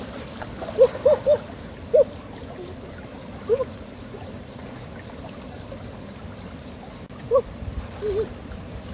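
Shallow river water flowing steadily. Over it, short pitched calls that rise and fall, each standing out above the water: three in quick succession about half a second in, then single ones and a pair scattered through the rest.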